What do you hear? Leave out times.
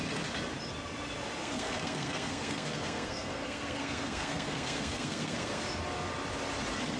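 Freight train of autorack cars rolling past at close range.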